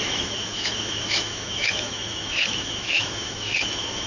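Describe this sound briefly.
Insects chirring steadily in high, even tones.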